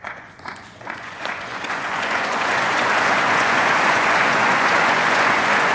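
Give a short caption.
Large audience applauding.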